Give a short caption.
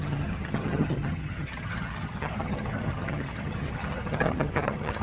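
A Santa Cruz Chameleon hardtail mountain bike riding a dirt trail, heard from a helmet-mounted camera. Wind rushes over the microphone along with tyre noise and scattered knocks and rattles over the ground.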